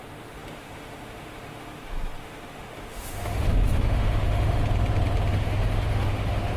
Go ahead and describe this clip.
fan far near
Raw sound of an electric home fan in two takes, far and near the fan. Captured in a middle size living room (some reverb) with zoom H4n. Normalized/render in Reaper.
air, fan, ventilator